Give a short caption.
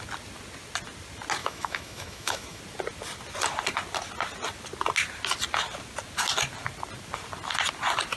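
Hands folding and creasing a square sheet of origami paper: small, irregular crinkles and crackles as the flaps are bent and pressed into place, coming in clusters with short pauses.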